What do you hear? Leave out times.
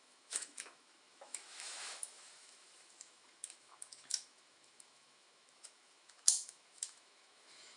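Small scattered clicks and scrapes of thin aluminium Coke-can shims being pushed and twisted into a padlock's shackle.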